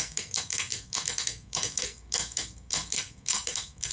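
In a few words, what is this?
tourbillon mechanism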